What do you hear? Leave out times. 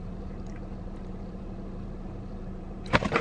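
Steady low hum inside a car's cabin.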